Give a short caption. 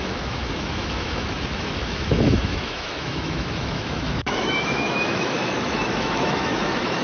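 Rushing floodwater heard as a steady noise across several abruptly cut clips.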